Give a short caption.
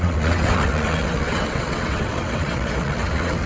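Caterpillar 320E L crawler excavator's six-cylinder diesel engine running steadily with hydraulic noise as the upper structure slews round.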